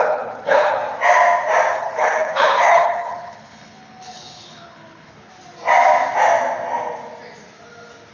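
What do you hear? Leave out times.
Dog barking off camera in a shelter kennel.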